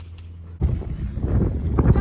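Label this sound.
grill tongs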